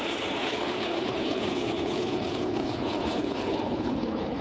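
F-16 Fighting Falcon's single jet engine heard in flight: a loud, steady rushing roar that swells slightly and starts to fade near the end as the fighter climbs away.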